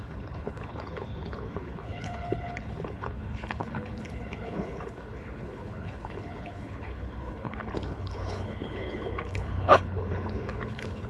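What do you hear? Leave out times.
Close-miked chewing of a full mouthful of soft instant noodles.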